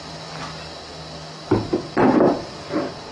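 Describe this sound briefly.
A few short knocks and clunks.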